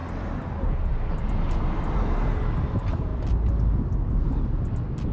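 Wind buffeting the microphone of a camera on a moving bicycle: a steady rushing rumble mixed with street noise, getting a little louder about half a second in, with scattered light ticks.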